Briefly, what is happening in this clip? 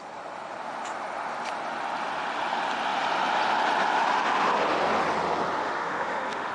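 A vehicle driving past on a paved road.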